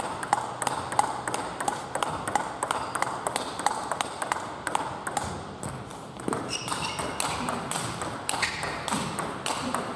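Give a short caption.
Table tennis balls being struck by paddles and bouncing on the tables in fast, continuous rallies: a dense stream of sharp pinging clicks from more than one table at once.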